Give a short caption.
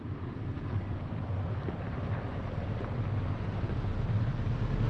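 Toyota FJ Cruiser's V6 engine running as the truck crawls over sandstone, its pitch rising and falling with the throttle, under wind noise on the microphone.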